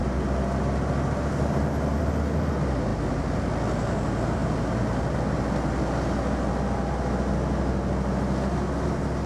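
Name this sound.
bus engine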